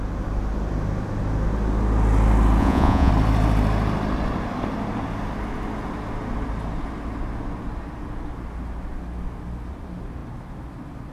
Jezdarska ul., Puškinova ul., Maribor, Slovenia - corners for one minute
one minute for this corner - jezdarska ulica and puškinova ulica
8 August 2012, 15:30